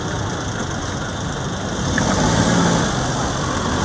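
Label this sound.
engine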